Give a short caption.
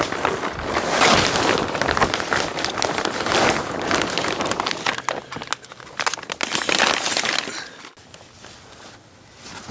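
Plastic sheeting rustling and crinkling as it is pulled over the greenhouse hoops.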